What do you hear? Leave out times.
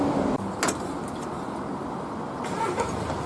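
Road traffic noise on a city street, with light footfalls from someone running.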